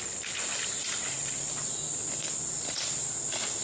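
Insects buzzing steadily, with a few footsteps sloshing through shallow water and mud; the loudest step comes about three seconds in.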